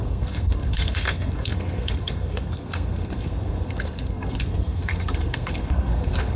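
Thin plastic water bottles crackling and clicking in a tight grip as they are curled at the wrists: irregular sharp clicks, loudest in a quick cluster about a second in, over a steady low rumble.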